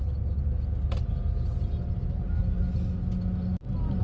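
Sleeper bus engine and road noise heard from inside the cabin: a steady low rumble while driving, with a steady drone joining about halfway through. There is a brief click about a second in, and the sound drops out for an instant near the end.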